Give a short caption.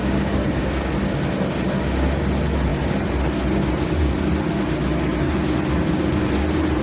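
A steady low hum with an even hiss beneath it, unchanging throughout: background room noise from a running appliance or fan.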